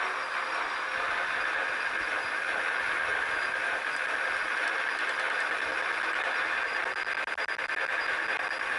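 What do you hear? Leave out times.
Precision Matthews PM-1127 metal lathe running while the cutting tool takes an interrupted cut on the uneven points of an off-centre scrap piece, a rapid rhythmic clatter as the tool strikes the work each revolution.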